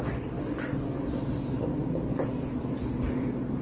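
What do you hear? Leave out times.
A few light knocks and rubbing sounds from objects being handled on a countertop, over a steady low hum.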